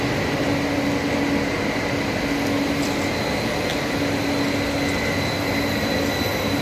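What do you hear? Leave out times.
Electric multiple unit pulling away along the station tracks: a steady hum of running gear and motors with a faint high whine, slowly getting quieter as it draws off.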